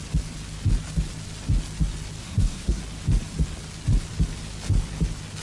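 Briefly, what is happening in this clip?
Recorded normal human heart sounds played from a 1957 78 rpm shellac record: a regular lub-dub.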